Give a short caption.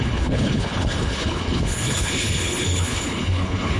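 Freight train of container flat wagons passing behind a Class 66 diesel locomotive.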